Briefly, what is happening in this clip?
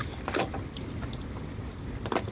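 Knocks and clunks from a pickup's hood being unlatched at the grille and lifted.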